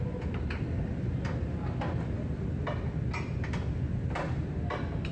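Irregular sharp metallic clicks and clinks of hand tools and parts being handled during car repair work, about a dozen spread unevenly, over a steady low rumble.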